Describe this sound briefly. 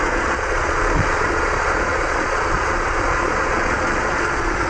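Small electric household rice mill running steadily as it hulls and polishes paddy rice fed from its hopper: an even rushing noise with a low hum underneath.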